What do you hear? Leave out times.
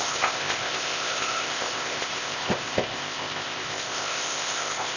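Wood-Mizer LT50 band sawmill and shop machinery running steadily, with boards knocking now and then.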